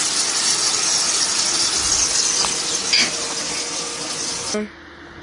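Kitchen tap running into a stainless steel sink as fish is rinsed under it, with a couple of light clinks. The water sound cuts off abruptly about four and a half seconds in.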